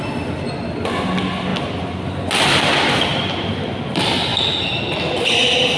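Badminton doubles rally: several sharp racket strikes on the shuttlecock starting near the middle, with short high shoe squeaks on the court floor between them.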